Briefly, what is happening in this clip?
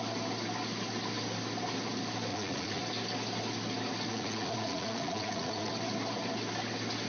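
Steady rush of circulating water with a steady low hum, the sound of a saltwater aquarium's pumps and filtration running.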